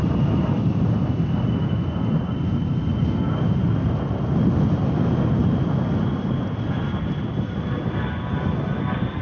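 A-10 Thunderbolt II's twin TF34 turbofan engines in flight: a steady deep rumble under a thin high whine that slowly rises in pitch, then drops off near the end.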